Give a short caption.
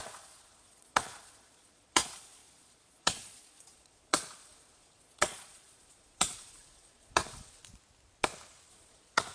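Two axes taking turns chopping into a small tree trunk.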